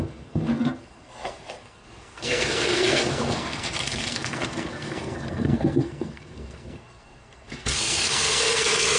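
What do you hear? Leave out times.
Kitchen tap running cold water over cooked noodles in a perforated stainless-steel colander while they are rubbed and rinsed by hand, with scattered knocks throughout. The water runs in a short stretch, pauses briefly.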